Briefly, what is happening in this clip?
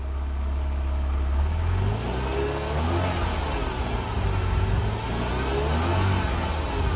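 Ferrari 328 GTS's 3.2-litre V8 engine revving again and again.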